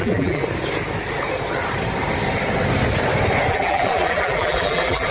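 A steady low rumble, like an engine running, that gets a little louder about halfway through, with short high chirps repeating every second or so.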